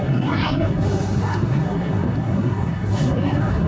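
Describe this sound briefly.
Glacier tour bus's engine running at idle, a steady low hum, with passengers' voices chattering in the cabin.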